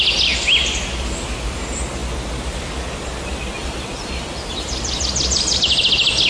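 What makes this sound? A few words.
songbird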